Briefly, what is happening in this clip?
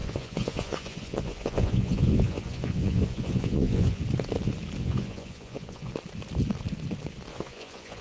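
Rain falling on a wet asphalt path and its puddles: a steady patter of many small drops. A low rumble swells and fades several times under the patter.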